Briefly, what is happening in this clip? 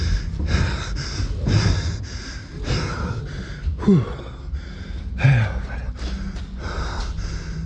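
A person panting hard and fast, out of breath from exertion. A few short voiced gasps fall in pitch, over a low rumble.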